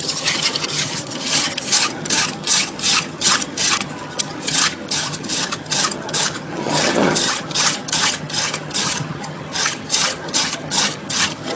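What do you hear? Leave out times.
A thin wooden chopstick tip being sanded by hand on a strip of sandpaper.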